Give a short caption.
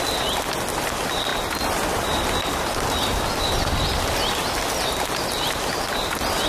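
Steady rain.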